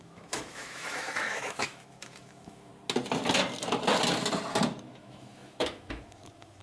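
Metal baking tray scraping as it is slid off a stone worktop, then clattering against metal for a couple of seconds as it goes into the oven, with a few single knocks near the end.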